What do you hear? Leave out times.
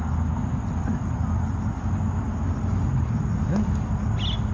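Insects droning steadily at a high, even pitch, over a low rumble.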